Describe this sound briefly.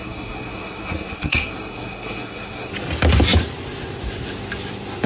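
Handling noise from fitting a hard disk and its SATA cables into a metal CCTV DVR case: scattered clicks and knocks.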